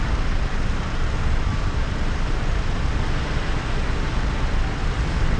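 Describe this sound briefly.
City road traffic picked up by a camera mounted on the outside of a car: a steady rumble of engines and tyres from the car and the vehicles around it.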